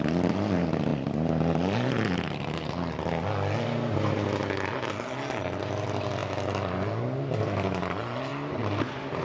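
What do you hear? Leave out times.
Rally car engine run hard through corners, revving up and dropping back over and over as the driver goes on and off the throttle and shifts gears.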